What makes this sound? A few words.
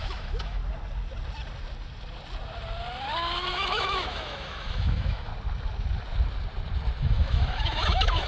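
RC boat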